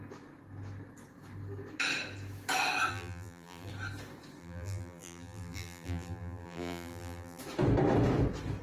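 Metal cutlery clinking sharply on a ceramic dinner plate, twice about one and a half seconds in, then a dull low thump near the end.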